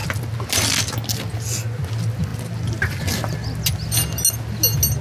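A rooftop tent's annex being set up by hand: one sharp click about half a second in, then light metallic clinks later on, over a low steady hum.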